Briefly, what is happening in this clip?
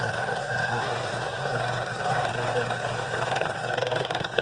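Scroll saw running steadily, its fine blade cutting a bowl ring out of a poplar blank, with a constant motor hum under the sound of the cut.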